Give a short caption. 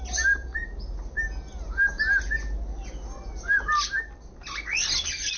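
Caged jalak hongkong (black-collared starling) singing vigorously: long runs of harsh, scratchy chattering broken by short whistled notes and quick rising whistles.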